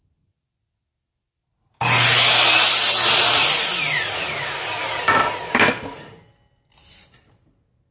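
Electric miter saw starting suddenly about one and a half seconds in and cutting through a wooden furring strip, then its blade spinning down with a falling whine. Two sharp knocks come near the end of the spin-down.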